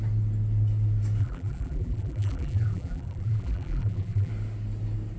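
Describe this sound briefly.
Steady low hum and rumble inside a cable-car gondola cabin as it travels along the rope.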